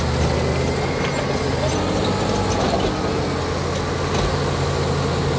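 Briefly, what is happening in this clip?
Caterpillar D7G bulldozer's six-cylinder diesel engine running hard as the dozer pushes earth and rock with its blade.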